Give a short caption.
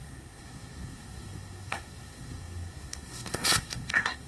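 Hands handling slime, soft clay and small plastic charms: scattered soft clicks and crackles.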